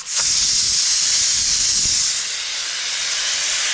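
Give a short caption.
Loud, steady hissing from cooking food over the fire.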